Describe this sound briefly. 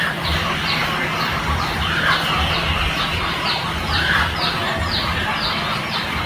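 Birds chirping in the background.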